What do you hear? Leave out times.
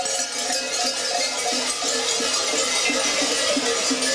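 Many large cowbells worn on the belts of running Klausen, fur-costumed St. Nicholas companions, clanging continuously and overlapping as the group runs.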